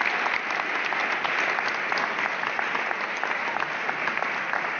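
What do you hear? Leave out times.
Audience applauding: a dense, steady patter of many people clapping.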